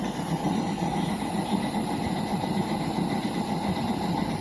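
Butane-fired live-steam model locomotive running: a steady rushing roar from the gas burner together with the engine and its feed pumps working.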